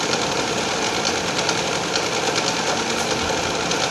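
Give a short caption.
A small motor running steadily in the background, with a few faint ticks.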